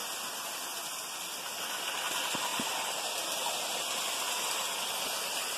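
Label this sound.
model train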